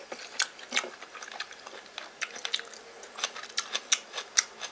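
Someone chewing a mouthful of noodles close to the microphone: a scatter of small, wet clicks and smacks at irregular intervals, a few a second.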